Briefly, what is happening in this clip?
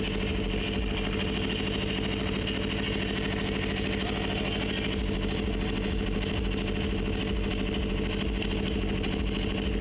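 A loud, steady engine drone whose pitch never changes, over low rumbling buffeting of wind on the microphone.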